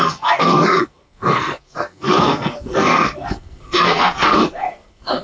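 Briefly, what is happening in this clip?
A dog and a raccoon fighting.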